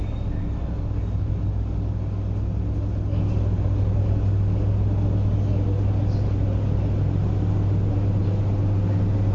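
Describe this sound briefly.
Interior of an MTR MLR electric train, a Metro Cammell car, pulling away: a steady low hum with a faint whine that climbs slowly in pitch as the train gains speed.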